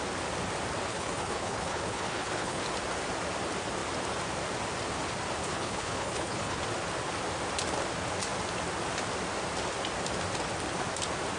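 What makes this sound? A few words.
rain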